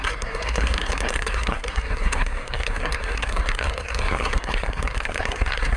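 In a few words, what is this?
bicycle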